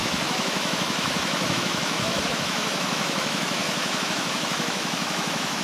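Fast river water and waterfall rushing: a steady, dense hiss that does not let up.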